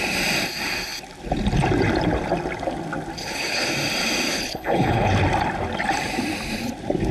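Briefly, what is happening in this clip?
Scuba diver breathing through a regulator underwater: a hiss on each inhalation.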